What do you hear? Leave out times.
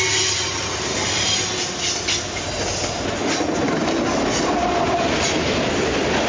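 Diesel freight locomotives, a CSX CW40-8 leading two CN units, running as they approach.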